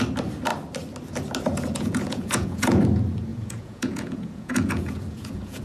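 Screwdriver undoing the screws that hold the water valves in a washing machine's plastic back panel: a run of irregular small clicks and taps, with a louder knock about three seconds in.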